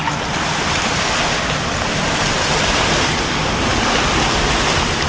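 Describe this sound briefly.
Steady wind noise across the microphone outdoors, an even rushing hiss with no breaks.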